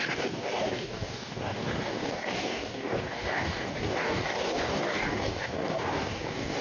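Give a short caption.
Skis sliding and scraping over packed snow, mixed with wind rushing over the phone's microphone. The noise grows gradually louder over the stretch.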